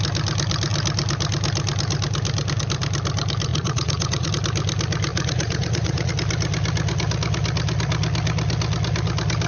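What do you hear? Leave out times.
Chevrolet V8 in a rat rod running steadily through short open headers with no mufflers, a loud, even drone.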